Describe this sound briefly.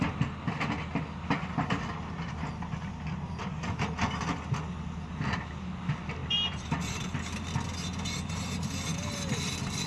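Tata Hitachi tracked excavator's diesel engine running steadily under load while the bucket digs into a rocky hillside.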